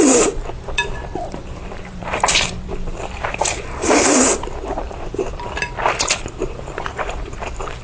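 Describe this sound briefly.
Close-miked slurping of chewy jjolmyeon noodles from a bowl of spicy broth. There are several long wet slurps spread through, with chewing and short mouth clicks between them.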